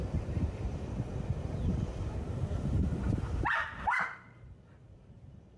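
A golden retriever barks twice in quick succession about three and a half seconds in, two short, loud barks each rising in pitch. A low rumble comes before them.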